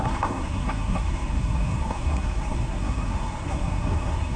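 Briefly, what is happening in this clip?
Scattered sharp metallic clicks and clinks of a ratchet and socket against the starter's mounting bolts while they are being started, over a steady low hum.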